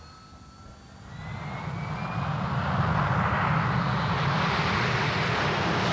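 Hawker Harrier jet flying in low, its engine noise swelling from a faint rising whine to a loud, steady rush about two and a half seconds in.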